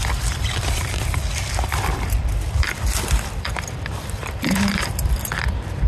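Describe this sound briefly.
Rustling and crunching as onions are pulled up out of sandy garden soil and handled.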